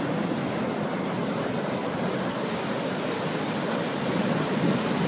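Steady rushing of wind and surf: an even noise with no breaks or swells.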